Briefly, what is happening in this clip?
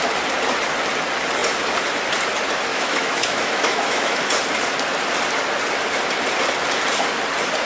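Heavy rain splashing down onto wet ground: a steady hiss with many scattered sharp ticks of individual drops hitting.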